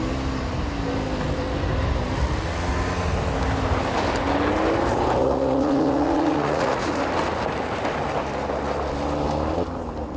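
A 2014 Chevrolet Sonic's 1.4-litre turbocharged four-cylinder, heard through its Borla aftermarket exhaust, pulls away across gravel. The engine note rises and falls through the revs, climbs to its highest about five and a half to six and a half seconds in, then drops away.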